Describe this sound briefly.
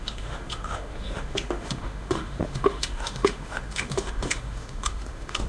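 Close-up mouth sounds of a person eating water-soaked rice (panta bhat) with hilsa fish by hand: wet chewing and smacking with many irregular clicks, and fingers mixing the watery rice in the bowl between mouthfuls.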